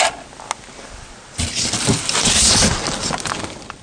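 A sharp clatter at the start, then about two seconds of crumpled packing paper crinkling and cables shifting inside a cardboard box as it is unpacked.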